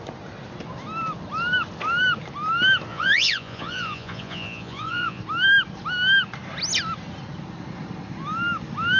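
Baby macaque crying over and over in short, rising-then-falling calls that come in quick runs. It gives two shrill upward-sweeping squeals, near the middle and again about two-thirds of the way through.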